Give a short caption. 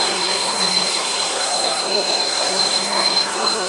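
Bissell Powerforce Helix upright vacuum running steadily over carpet, with a constant high whine over its lower hum. Its tone wavers slightly as it is pushed back and forth.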